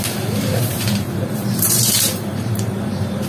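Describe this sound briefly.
Peanuts dry-roasting in a nonstick frying pan, giving a few sharp clicks and short hissing crackles.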